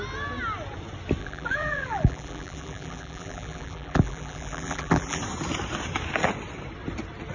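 A child's high voice calls out twice with a rising-then-falling pitch in the first two seconds, then skis hiss across packed snow as a young skier passes close by, with a few sharp knocks scattered through.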